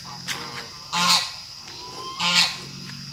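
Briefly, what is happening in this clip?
Farm fowl calling.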